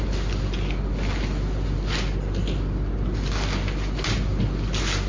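Cotton saree cloth rustling and swishing as it is lifted and moved across a table, in a few brief swishes with a light knock about four seconds in. A steady low electrical hum runs underneath.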